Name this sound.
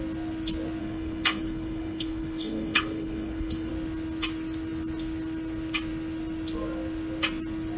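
ticking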